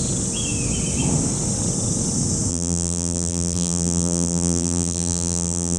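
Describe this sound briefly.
Steady, high-pitched insect drone.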